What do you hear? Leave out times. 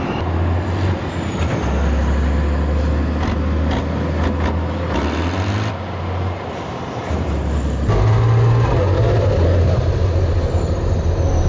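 Tatra six-wheel-drive trial truck's diesel engine running hard under load off-road, pouring black smoke.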